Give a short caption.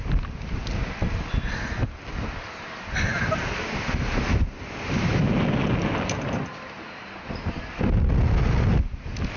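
Wind buffeting the microphone as a reverse-bungee slingshot ride capsule flings and swings through the air, with riders' laughter and yells.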